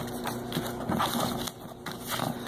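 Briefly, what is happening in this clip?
Hands rummaging through plastic bags and packaging inside a plastic ammo can.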